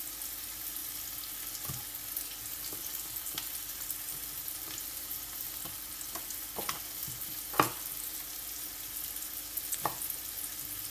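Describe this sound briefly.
Pieces of chicken sizzling steadily in a frying pan on a gas burner, with a few sharp pops or clicks.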